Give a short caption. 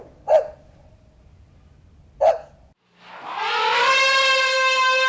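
A run of animal calls.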